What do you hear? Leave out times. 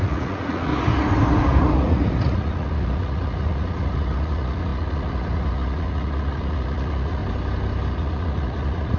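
Garbage truck idling steadily.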